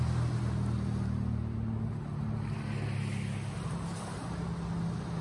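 Sea waves washing over a steady, low engine drone that is strongest in the first half. A wave swells and breaks about two and a half seconds in.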